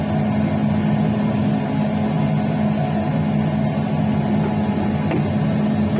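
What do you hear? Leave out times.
PKP Intercity passenger train running along the line: a steady hum and rumble, with a few sharp clicks.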